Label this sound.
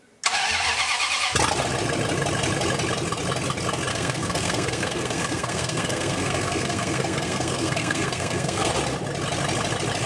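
car engine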